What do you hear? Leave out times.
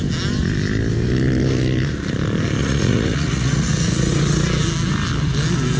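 Dirt bike engines revving, their pitch rising and falling repeatedly as the throttle opens and closes.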